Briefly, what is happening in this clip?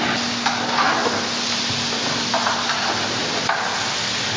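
Sliced onions frying in hot oil in a large aluminium pot, a steady sizzle with the ladle stirring, a few knocks against the pot and a steady low hum underneath.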